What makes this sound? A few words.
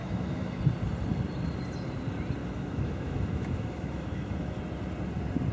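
light aircraft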